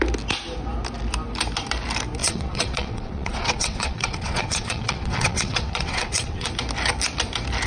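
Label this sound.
film camera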